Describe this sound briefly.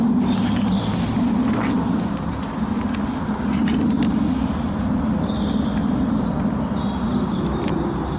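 Garden birds chirping faintly in the background.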